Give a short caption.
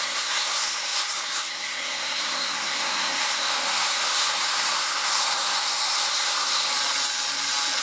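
Angle grinder with a 40-grit flap disc grinding the cut steel hub of a riding-mower wheel smooth: a continuous motor whine over harsh grinding noise, its pitch wavering slightly as the disc works the metal.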